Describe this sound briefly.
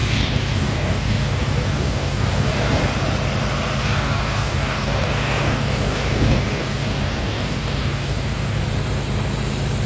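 High-pressure water gun spraying down a concrete mixer truck: a steady hiss of water over the continuous hum of a running engine.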